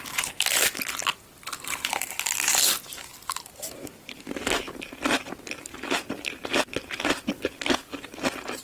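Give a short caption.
Crisp green lettuce leaves bitten and chewed close to the microphone: a steady run of wet crunches.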